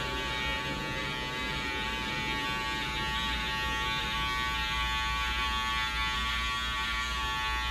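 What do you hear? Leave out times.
Electric hair clippers switched on and buzzing steadily as they cut a man's hair.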